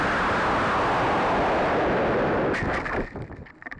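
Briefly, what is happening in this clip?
Estes model rocket's C6 black-powder motor igniting and burning, heard from the onboard keychain camera riding on the rocket as a sudden, very loud rushing roar that overloads the microphone.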